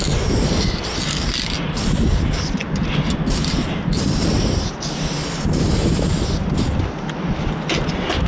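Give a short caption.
Aerosol spray-paint can hissing in short, repeated bursts as paint goes onto a truck's metal side panel, over a constant low rumble and rubbing.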